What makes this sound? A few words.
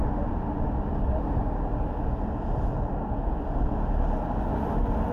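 car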